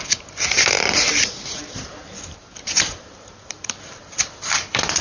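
Paper rustling as a page of a picture book is turned by hand: several short swishes and handling noises.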